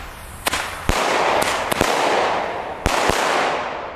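Weco Flash Bang small bomb tubes firing their flash-bang shells: about five sharp, loud bangs spread over about three seconds, with a steady hiss between them that fades near the end.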